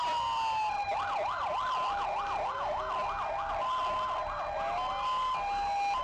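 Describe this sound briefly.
Several fire engine sirens sound at once.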